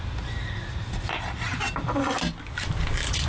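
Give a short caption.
A kitchen knife slicing cherry tomatoes on a wooden cutting board, a series of sharp knocks as the blade hits the wood, with rubbing and handling sounds of food preparation.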